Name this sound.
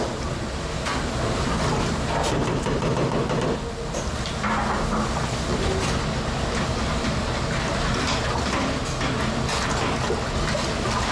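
dishwashing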